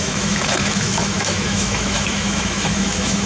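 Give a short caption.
Scattered light clicks and taps.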